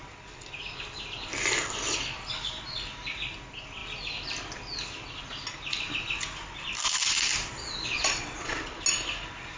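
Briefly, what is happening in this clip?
Metal spoon clicking and scraping against a ceramic soup bowl of soto ayam as food is scooped up, with scattered eating sounds.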